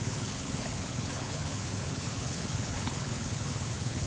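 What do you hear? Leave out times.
Steady outdoor hiss.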